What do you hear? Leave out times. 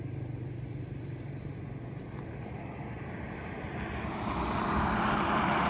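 A motor vehicle driving on the road: steady engine hum with road noise, starting abruptly.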